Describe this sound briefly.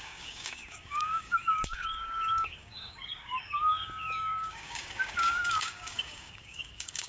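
Small wild birds chirping and trilling continuously in the scrub.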